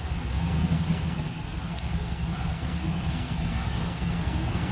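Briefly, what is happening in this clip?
Steady low machinery drone.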